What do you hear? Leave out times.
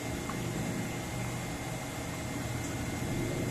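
Steady hum of pump-room machinery.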